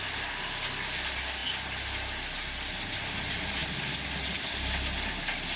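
Diesel loader engines and a BALA round-bale waste press running steadily: a low engine drone under a constant hiss.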